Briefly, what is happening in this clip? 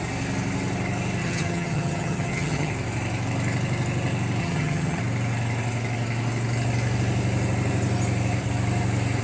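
An HT20 garden tractor's engine runs without stopping on its first cold start after long storage, its pitch and loudness shifting now and then as the tractor is driven about.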